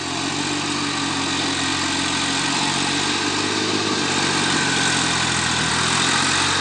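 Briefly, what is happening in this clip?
Diesel farm tractor engine running under load while pulling a loaded trailer through mud.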